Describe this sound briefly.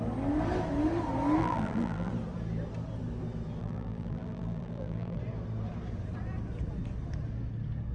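A car engine idling steadily.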